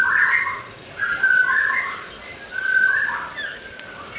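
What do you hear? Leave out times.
White-rumped shama chicks calling.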